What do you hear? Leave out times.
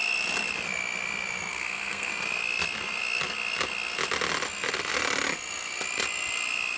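Electric hand mixer running with its beaters in boiled chicken breasts, shredding the meat; a steady high motor whine that dips in pitch now and then as the beaters bog down.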